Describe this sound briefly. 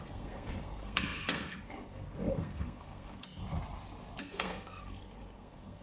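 Metal slotted spoon stirring chunks of bottle gourd in a cooking pot, with irregular scrapes and knocks of the spoon against the pot.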